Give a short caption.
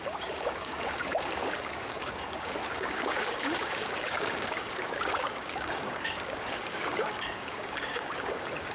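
Shallow lagoon water lapping and trickling among stones at the shoreline, with a few small splashes.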